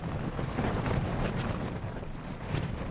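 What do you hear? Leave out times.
Strong, gusty wind hitting a REI Half Dome 2 Plus tent, heard from inside. It is a loud rushing and buffeting that surges and eases in irregular gusts.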